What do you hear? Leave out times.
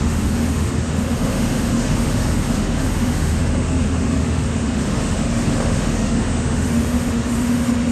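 Steady low hum of the spray booth's ventilation.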